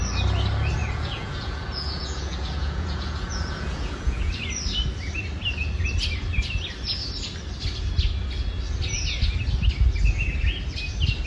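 Small birds chirping, many short quick calls overlapping throughout, over a steady low rumble.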